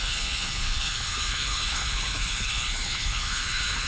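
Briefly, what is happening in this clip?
Small handheld battery-powered (AA) camping shower pump running steadily with a whine as it pumps water out through its shower head.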